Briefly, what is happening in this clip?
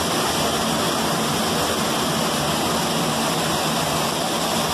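Small canyon waterfall pouring between boulders into a rock pool: a steady rush of falling water, running strong.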